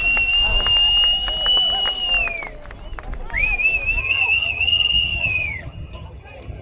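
Referee's whistle blown in two long, high blasts, the second with a slight trill, signalling the try that has just been scored. Spectators and players talk underneath.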